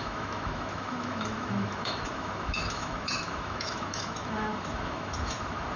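Spoon clinking and scraping against a plate in quick, irregular taps as someone eats, a couple of sharper clinks about three seconds in, over the steady hum of electric fans.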